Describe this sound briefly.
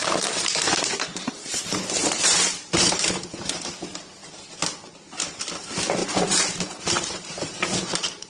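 Paper and plastic grocery bags crinkling and rustling as groceries are handled and lifted out, in irregular bursts with sharper crackles now and then.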